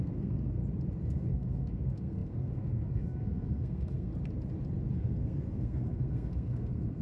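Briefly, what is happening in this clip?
Cabin noise in an Airbus A330-200 moving slowly on the ground: a steady low rumble and hum of the engines at low power, with a faint steady whine above it.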